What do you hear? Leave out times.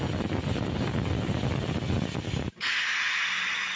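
Compressed air hissing out of a goods wagon's air brake as the distributor valve's release handle is pulled, venting the brake.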